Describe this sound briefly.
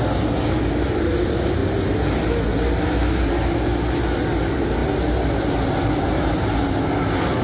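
A field of dirt late model race cars running at speed around a clay oval, their V8 engines making a steady, loud drone.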